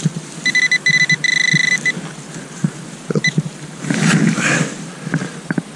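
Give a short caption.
Handheld metal-detecting pinpointer beeping as it is probed through a clump of dug soil: two runs of rapid pulsed beeps.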